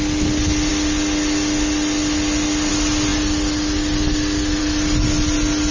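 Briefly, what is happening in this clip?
A semi-automated roof-cleaning machine's pressurized water jet hissing onto a corrugated roof, over a steady hum from the pumping machinery. A couple of low knocks sound.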